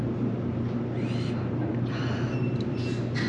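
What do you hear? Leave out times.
Three short, airy slurps as noodles are sucked up with chopsticks, over a steady low hum in the room.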